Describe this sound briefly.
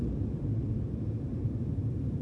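Jet airliner cabin noise during the takeoff roll and climb-out: the engines at takeoff power with runway rumble, a steady low rumble.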